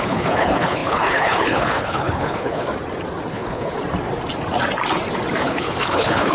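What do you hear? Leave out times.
Small waves lapping and sloshing over shallow rocks, with water trickling and splashing close by.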